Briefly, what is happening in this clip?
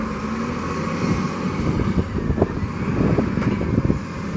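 Volvo L70C wheel loader's diesel engine running steadily as the loader drives carrying straw bales in its clamp.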